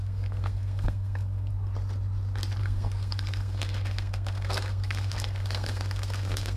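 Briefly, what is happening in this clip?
Papers in a folder rustling and crinkling as pages are handled and turned, in scattered small clicks. A steady low hum runs underneath and is the loudest thing.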